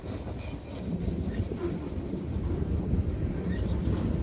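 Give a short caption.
Freight train cars rolling past close by, a steady wheel-on-rail rumble and clatter.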